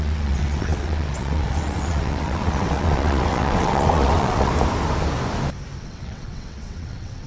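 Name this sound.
starling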